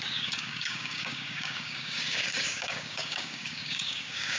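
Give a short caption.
Several people chewing and smacking their lips as they eat beef ribs and corn on the cob by hand.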